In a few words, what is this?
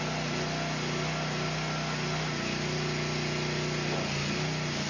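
log splitter engine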